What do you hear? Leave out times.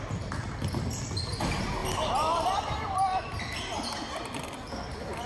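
Basketball game sound in an echoing gym: a crowd of voices calling out continuously, with a basketball bouncing on the hardwood floor.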